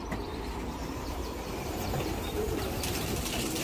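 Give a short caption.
Young racing pigeons cooing on and off, low wavering calls, with occasional wing flaps as birds land.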